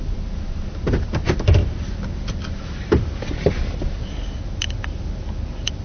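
Car cabin as the car pulls into a parking space and stops: a low engine and road rumble with a run of clicks and knocks from inside the car. A few sharper clicks come near the end.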